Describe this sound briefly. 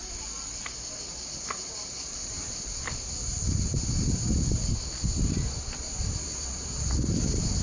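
Cicadas chirring in a steady high drone.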